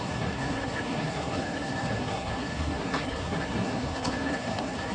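Lathe running steadily with a large multi-groove V-belt pulley spinning in its chuck, with a thin steady whine over the motor and gear noise. Two sharp metallic clicks, about two and a half and three and a half seconds in, come from the tool post being worked with a wrench.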